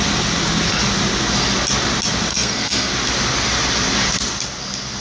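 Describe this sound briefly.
Metal fork clicking against a ceramic plate of noodles.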